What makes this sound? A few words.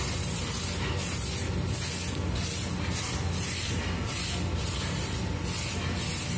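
hand rubbing dough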